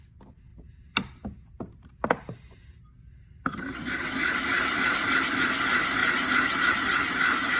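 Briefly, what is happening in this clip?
A few knocks and clicks.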